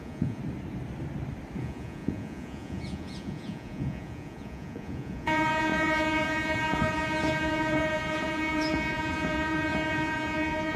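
A single long horn blast on one steady pitch, starting about five and a half seconds in and held for about seven seconds, over faint outdoor background noise.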